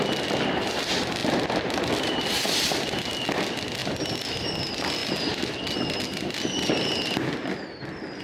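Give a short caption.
New Year's Eve fireworks going off all around: a continuous rattle of many distant firecrackers and bangs.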